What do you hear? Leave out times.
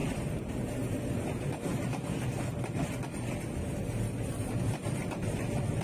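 Container freight train rolling past, the wagons' wheels running over the rails with a steady rumble and clatter.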